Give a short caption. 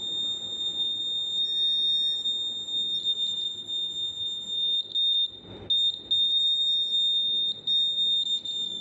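Small piezo buzzer sounding one loud, steady, high-pitched tone. It starts just as a clip lead is connected.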